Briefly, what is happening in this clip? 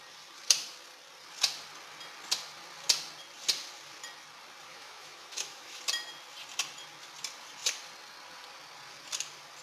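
Scissors snipping through the tough leaf tips of a globe artichoke.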